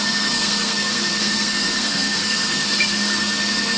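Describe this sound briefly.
Steady hiss with a low hum at an even level throughout.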